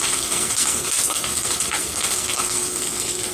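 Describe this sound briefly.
Corned beef hash sizzling in a frying pan as its oils cook off and it crisps, with repeated scrapes and taps of a wooden spoon stirring it.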